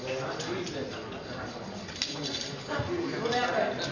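Indistinct chatter of several people talking at once in a large room, with a few light clinks.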